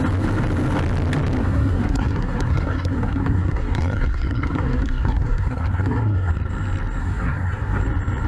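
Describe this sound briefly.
2007 Kawasaki ZX-6R's inline-four engine, heard from the bike itself.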